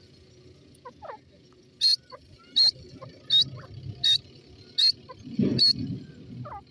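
Grey francolin calling: six short, sharp, high-pitched notes, evenly spaced about three-quarters of a second apart, starting about two seconds in.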